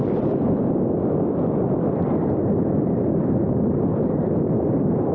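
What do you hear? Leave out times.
Steady wind rush and road noise from a moving car, with wind buffeting the camera's microphone.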